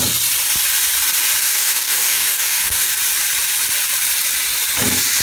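Thin slices of marinated meat sizzling loudly on a dry, very hot ridged grill pan, cooked without fat. The hiss starts suddenly as the first slices go on and swells again near the end as more meat is laid down, with a couple of faint knocks.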